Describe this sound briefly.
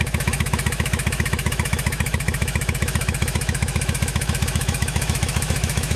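2003 Yamaha XVS1100 V Star's air-cooled V-twin engine idling steadily, with an even pulsing exhaust beat.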